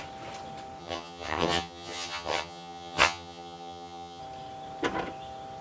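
Refrigerator door and contents being handled: a series of clicks and knocks, the sharpest about three seconds in, as a bagged whole chicken carcass is taken out and the door shut. A steady faint hum lies underneath.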